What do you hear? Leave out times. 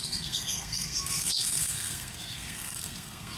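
Outdoor background with scattered faint bird chirps, broken by a few sharp clicks and knocks.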